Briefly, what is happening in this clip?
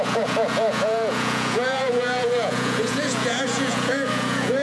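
Steady low engine hum from a passing parade float, with many voices in the crowd calling out over it in short rising and falling shouts.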